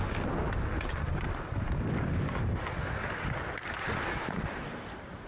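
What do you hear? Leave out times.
Ice skates gliding and scraping on the rink with wind rushing over the microphone of a helmet-mounted action camera, and small clicks of stick on puck.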